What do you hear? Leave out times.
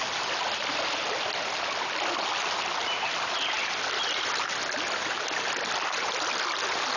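Muddy floodwater rushing fast down a small creek swollen by a storm and spilling over its grassy banks.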